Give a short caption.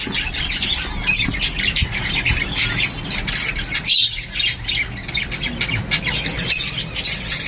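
Lovebird chick giving begging calls while being hand-fed from a syringe: rapid, repeated short squawks and chirps in quick runs, pausing only briefly.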